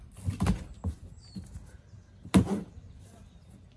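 Cardboard shipping box being handled and opened at the taped lid: a few knocks and scrapes, the loudest a sharp knock about two and a half seconds in.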